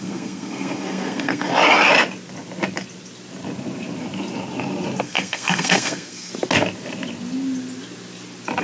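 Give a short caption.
Plastic wheels of a small Hardee's Nicktoons rolling toy figure running across a tabletop as it is pushed back and forth by hand, in several short bursts of rolling noise.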